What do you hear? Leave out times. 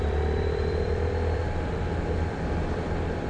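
Motorcycle engine running while riding downhill through hairpin bends, its pitch rising and falling with the throttle over a steady low rumble.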